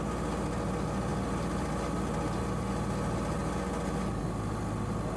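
Kubota DC70 combine harvester's diesel engine running steadily, its tone changing slightly about four seconds in.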